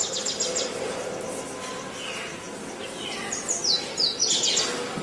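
A small bird chirping over steady background noise: a quick run of high, falling notes near the start, a couple of fainter falling calls in the middle, and the same quick run again about four seconds in.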